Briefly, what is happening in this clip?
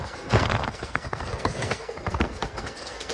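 Passenger train in motion: irregular sharp clattering and knocks from the running gear over a steady rush of wind and rail noise.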